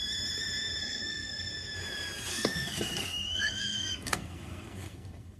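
Stovetop whistling kettle at the boil: a steady high whistle that wavers briefly near the middle and stops about three and a half seconds in, followed by a sharp click.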